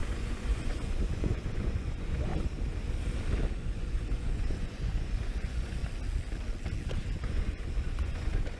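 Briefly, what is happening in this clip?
Mountain bike riding fast down dirt singletrack: wind rushing over the action camera's microphone, with tyres crunching on dirt and the bike rattling.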